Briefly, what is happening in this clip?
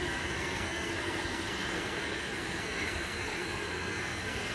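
Potato vadas and green chillies deep-frying in a large kadhai of hot oil: a steady sizzle and bubbling.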